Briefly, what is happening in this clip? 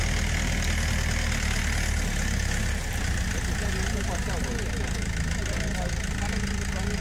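Engine of a self-propelled boom sprayer running steadily as it moves through the crop.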